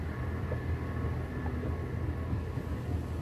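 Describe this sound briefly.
Steady low rumble and hum of metro station machinery heard while riding a descending escalator, with faint steady tones above it.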